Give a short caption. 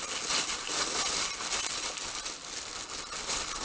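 Plastic packaging crinkling and rustling as it is handled, a continuous run of irregular crackles with a few louder knocks and rustles.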